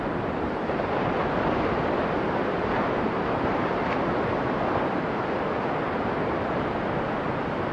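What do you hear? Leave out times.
Waves washing onto a sandy beach, an even rush of surf that swells a couple of times, with some wind on the microphone.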